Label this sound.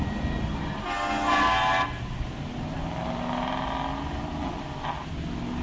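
horn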